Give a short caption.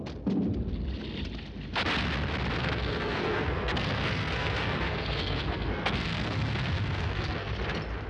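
Battle noise of explosions. Low rumbling thuds come first.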